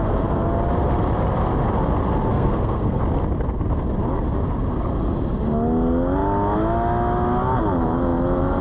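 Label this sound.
car engine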